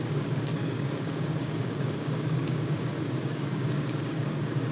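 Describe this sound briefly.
A steady low mechanical hum, like a fan running, with a few light ticks from a knife cutting vegetables on a cutting board.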